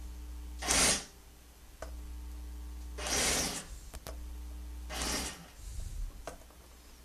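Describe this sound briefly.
Homemade solder vacuum: a reciprocating saw driving a ball pump.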